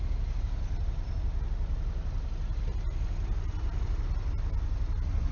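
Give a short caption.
Motorcycle riding slowly through heavy queued road traffic, with a steady low engine rumble and road noise.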